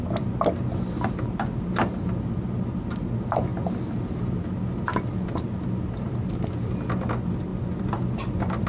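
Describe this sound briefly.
Ink draining from an upended bottle into a Canon G1000 printer's ink tank.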